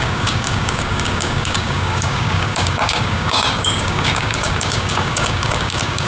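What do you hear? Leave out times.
Small Phillips screwdriver backing out the screws of a laptop's 2.5-inch SATA hard drive caddy.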